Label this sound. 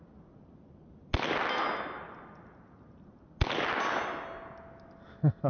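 pistol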